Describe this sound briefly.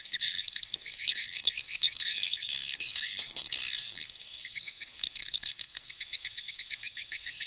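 Swiftlet call recording used as a lure to draw swiftlets into a nesting house.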